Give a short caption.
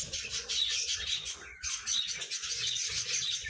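A flock of budgerigars chattering without pause: a dense mix of warbles, short chirps and the odd squawk.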